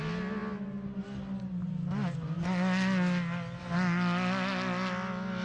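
Off-road race vehicle's engine running hard as it passes, its pitch wavering up and down, loudest about three and four seconds in.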